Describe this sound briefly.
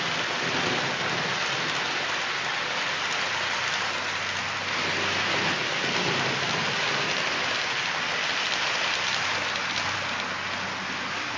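H0-scale model freight train, a Vectron electric locomotive hauling tank wagons, rolling along the track.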